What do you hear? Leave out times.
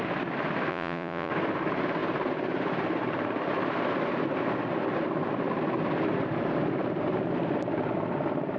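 Rescue helicopter hovering, its rotor and engine running steadily at an even level.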